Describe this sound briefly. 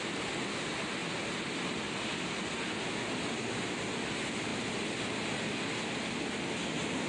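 NYC subway refuse train of R42 and R32 cars running through an underground station: a steady, loud rumble of steel wheels on rail with a low motor hum.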